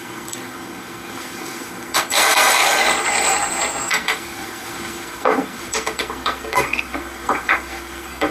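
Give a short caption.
Hand tools working wooden dowels in a board: scattered sharp taps, knocks and clicks of a wooden mallet and steel end-cutting pliers against wood.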